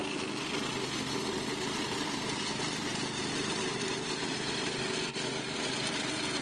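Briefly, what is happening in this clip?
Construction machinery engines running steadily.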